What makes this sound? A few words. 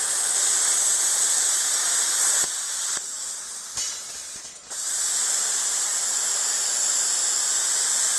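plasma cutter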